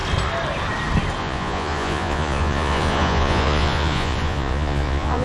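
Street traffic noise: a steady rumble and hiss of passing road vehicles, swelling a little in the second half.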